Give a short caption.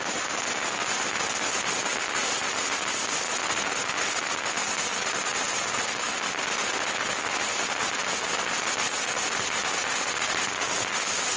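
A Bright Star Wizards Wands hand-held firework fountain burning: a steady hiss of spraying sparks, dense with fine crackling.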